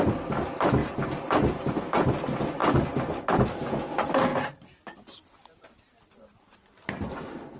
Bellows operated with the feet.
Umeå Municipality, Sweden